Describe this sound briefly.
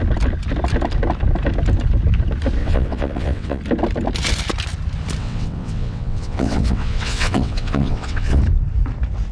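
Wind on the microphone and water around a kayak hull.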